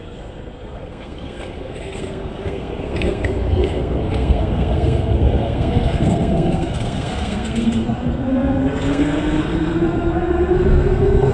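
Electric train accelerating, its motors giving a whine that rises steadily in pitch over several seconds as the rumble grows louder.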